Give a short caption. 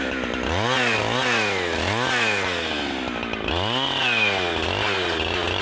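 Two-stroke chainsaw revving up and down over and over as it cuts branches.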